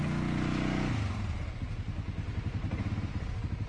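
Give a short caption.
A Suzuki Skywave 400 single-cylinder scooter engine with CVT, fitted to a BMW C1, running under way. Its revs rise and fall again and again as the scooter accelerates and slows.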